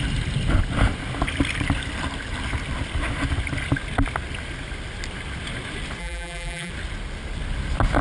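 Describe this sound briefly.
Water rushing and splashing along a sea kayak's hull as it is paddled through choppy water, with a few sharp knocks.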